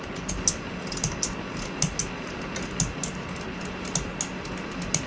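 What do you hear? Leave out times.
Irregular light clicks and ticks of small sewing tools and thread-cutting snips being handled, over a faint steady hum.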